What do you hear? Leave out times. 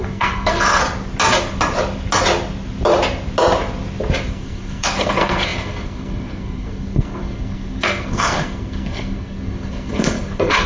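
Metal spatula scraping and clanking against a steel wok and plate while scooping stir-fried vegetables out of the wok.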